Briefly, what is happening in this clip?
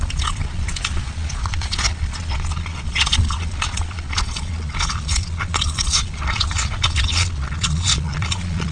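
A person chewing a hamburger close to the microphone: a run of irregular wet mouth clicks and smacks as the bun and patty are chewed.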